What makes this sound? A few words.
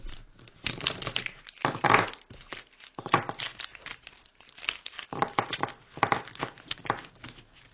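plastic packaging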